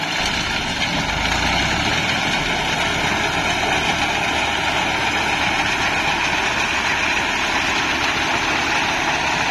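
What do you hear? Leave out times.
Diesel tractor engine running steadily while it drives a mounted reaper-windrower through standing wheat.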